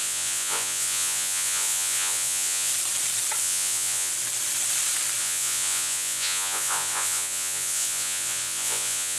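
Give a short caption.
Fried rice with shrimp, pineapple and cashews sizzling steadily in a hot wok while a spatula stirs and scrapes it, with a few sharper scrapes now and then.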